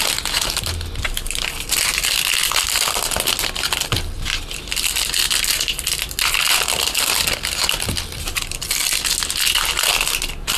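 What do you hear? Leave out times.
Foil trading-card pack wrappers crinkling and tearing as they are opened, with the cards handled and shuffled, in irregular bursts.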